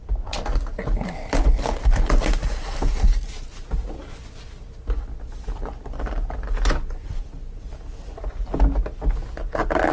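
Cardboard trading-card box being handled and opened: scattered taps and clicks of cardboard, with a stretch of rustling about one and a half seconds in and another near the end.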